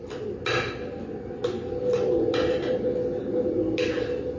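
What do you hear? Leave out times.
Metal spoon clinking and scraping against a glass baking dish while spreading cream over a layer of biscuits, with a few sharp knocks.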